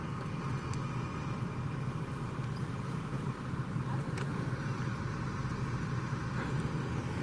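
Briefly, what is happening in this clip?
Pickup truck's engine running steadily, heard from inside the cab, with a few faint clicks.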